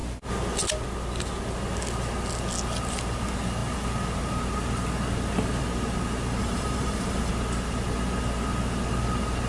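Steady low hum and background noise with a faint steady high tone, and one sharp click about half a second in.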